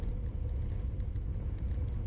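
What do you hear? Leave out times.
Wind rushing over a bike-mounted GoPro's microphone during a fast road-bike descent: a loud, steady low rumble. A faint high whistle comes and goes over it.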